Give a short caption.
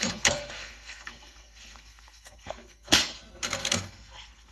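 Industrial sewing machine stitching a new palm onto a hockey glove in short stop-and-start runs.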